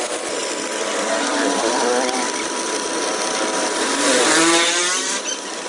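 Stick-welding arc crackling and sizzling as the electrode lays a weld bead on a compressor's steel shell. It swells louder about four and a half seconds in.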